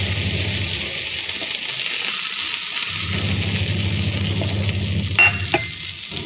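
A small steel bowl clinks twice on the kitchen counter about five seconds in, with a short ring. Under it is a steady hiss, and a low hum that comes and goes.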